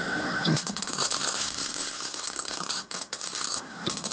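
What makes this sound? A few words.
welder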